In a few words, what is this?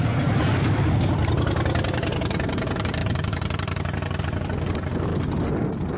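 car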